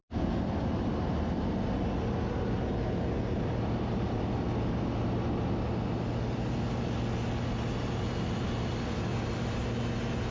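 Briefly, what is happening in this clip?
Ultralight aircraft's propeller engine running steadily and loud.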